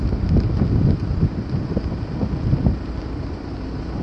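Wind buffeting a phone's microphone outdoors: an uneven, gusting low rumble.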